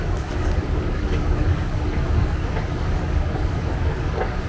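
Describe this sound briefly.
A steady low rumble of city background noise.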